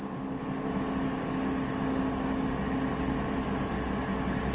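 Steady low background hum with a faint hiss, with a faint steady tone that fades away about halfway through.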